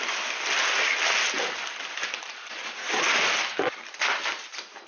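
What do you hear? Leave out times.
Crumpled brown kraft packing paper rustling and crackling as a cardboard box is turned over and shaken out, its contents tumbling onto a workbench, in several louder bursts.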